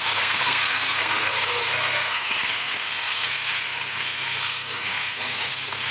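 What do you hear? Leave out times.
Spice paste of ginger-garlic paste, turmeric, chilli and coriander powder sizzling steadily in hot oil in an aluminium karahi as it is stirred with a steel spatula. The masala is being fried down with a little water added so it does not burn.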